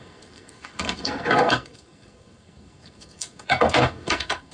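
Thin double-sided tape being run off its plastic reel along a thin strip: a short rasp, then a cluster of sharp clicks and taps from about three and a half seconds in as the reel and strip are handled on the table.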